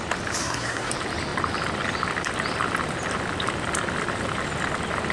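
Wood fire crackling in a small campfire brazier: scattered sharp pops and snaps over a steady background hiss.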